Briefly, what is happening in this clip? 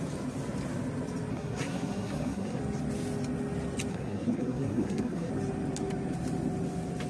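Tram's electric traction drive whining as it pulls away.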